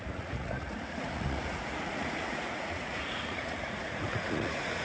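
Surf washing onto a beach, a steady rush of waves, with wind buffeting the microphone.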